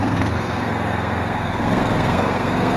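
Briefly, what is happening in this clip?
Small mud motor pushing an aluminium jon boat, running steadily under way.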